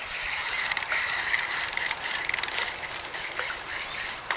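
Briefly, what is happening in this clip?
Spinning fishing reel being cranked.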